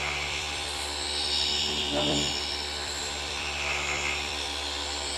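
Flex FX3331 24V cordless gear-driven orbital polisher running steadily with a heavy-cut pad on car paint. Its whine swells and eases slightly as it is worked across the panel.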